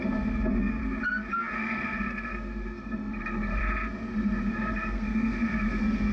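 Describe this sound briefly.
Jeep engine running steadily as the vehicle crawls slowly over rocks, nearly at a standstill.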